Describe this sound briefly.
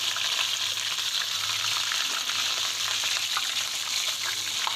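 Pieces of raw fish sizzling steadily as they shallow-fry in hot oil in a frying pan.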